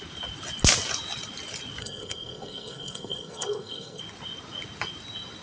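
A single sharp shot about a second in, from a hunter firing up into a tree at a rat, over a steady high insect trill.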